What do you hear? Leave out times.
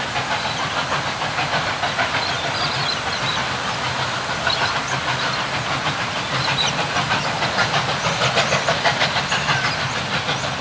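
Victorian Railways K class 2-8-0 steam locomotive K153 working a train in the distance.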